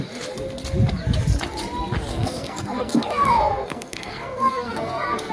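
Children playing and chattering, with scattered voices of other people in the background.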